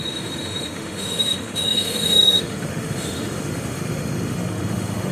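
Road traffic passing: engines of motorcycles, cars and auto-rickshaws going by in a steady rush. A brief high-pitched tone sounds from about one to two seconds in.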